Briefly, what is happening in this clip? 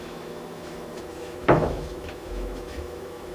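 A handful of short, sharp wooden knocks and taps as plywood pieces and tools are set down and shifted on a wooden workbench.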